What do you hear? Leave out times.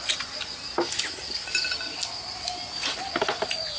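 Eating at a table: chopsticks clicking against porcelain bowls, with chewing and faint low murmurs, a few sharp clicks standing out. A steady high thin tone runs underneath.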